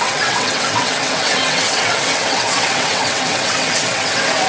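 Steady sizzle of shredded chicken frying in a wok.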